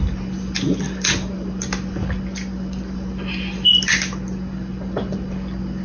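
Crab leg shells cracking and snapping as they are broken apart by hand: scattered short cracks and clicks, the loudest pair about three and a half seconds in. A faint steady low hum runs underneath.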